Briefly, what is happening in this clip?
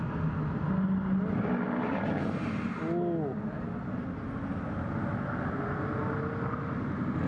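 Mercedes-AMG GT's twin-turbo V8 running as it rolls slowly past in street traffic.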